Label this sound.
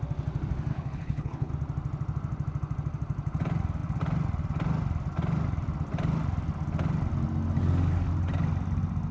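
scooter engine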